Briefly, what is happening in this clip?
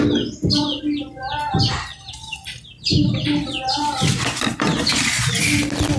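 Small birds chirping busily.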